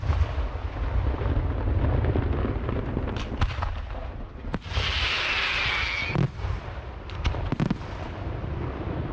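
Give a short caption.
Aerial fireworks display: a steady run of shell bursts and bangs over a low rolling rumble.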